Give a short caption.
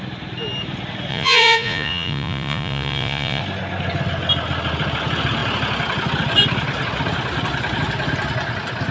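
Crowd voices and road traffic at a roadside.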